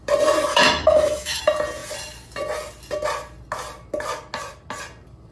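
Wooden spatula scraping freshly roasted rolled oats out of a frying pan onto a plate: a run of about ten scrapes and knocks, the loudest about a second in, thinning out towards the end.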